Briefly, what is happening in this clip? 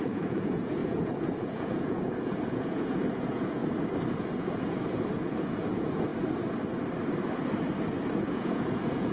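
Heavy snow-clearing machinery running steadily.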